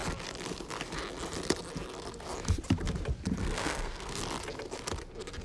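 Boxing gloves rubbing and crinkling against each other and the cube as they fumble a Rubik's cube, with scattered clicks and knocks of the cube's layers being turned.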